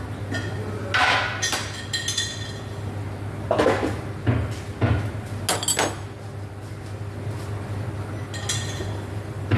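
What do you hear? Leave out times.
Scattered clinks and knocks of cups, glassware and utensils being handled on a coffee bar, over a steady low hum.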